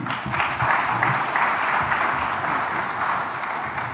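Audience applauding in a large hall, rising quickly and then slowly fading.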